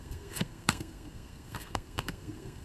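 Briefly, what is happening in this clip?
Yu-Gi-Oh! trading cards being flipped through in the hands, one card at a time moved to the back of the stack, giving about a dozen light, irregular clicks and snaps of card edges.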